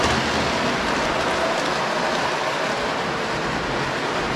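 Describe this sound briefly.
Lionel O-gauge model train running on three-rail track: a steady rolling rumble and hiss of the wheels and motor.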